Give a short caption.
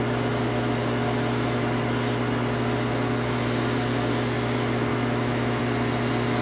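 Scotch-Brite pad rubbing on the steel spindle of a Sheldon Vernon horizontal mill as it turns in a running lathe, scrubbing off light surface rust. A steady hiss sits over the lathe's motor hum, with a few brief breaks in the hiss.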